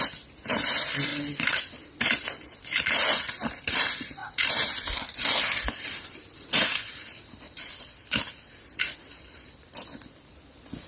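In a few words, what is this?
raking brush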